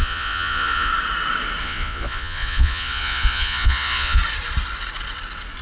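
Radio-controlled trucks driving on ice: a steady hiss with a faint whine running through it, broken by several low thumps in the second half.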